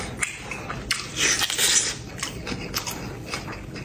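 Close-up eating sounds: a man chewing and slurping hot noodles and fried egg, with small wet mouth clicks and chopsticks knocking the bowl. One longer airy slurp comes between about one and two seconds in.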